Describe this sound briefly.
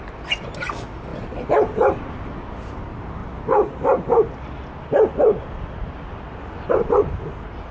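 A dog barking in short single barks and quick pairs, about twenty in all.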